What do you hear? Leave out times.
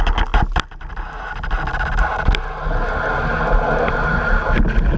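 Underwater sound picked up by a gun-mounted camera in its housing as a spearfisher swims up: a low rushing rumble of water moving past the housing that grows louder as the swim goes on, with scattered clicks and knocks.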